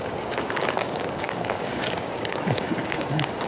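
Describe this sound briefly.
Sulphur-crested cockatoos pecking and cracking seed from a tray on a person's lap: a rapid, irregular run of sharp clicks and crackles over a steady hiss.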